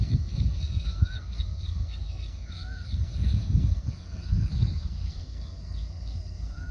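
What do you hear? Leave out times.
Birds calling in open farmland.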